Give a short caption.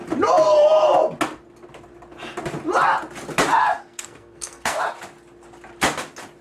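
A man shouting in fits, with many sharp knocks and crashes of things being hit in between, in a small room.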